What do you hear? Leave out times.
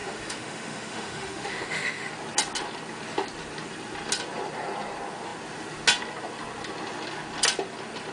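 Popcorn popping in a popper with a clear dome lid.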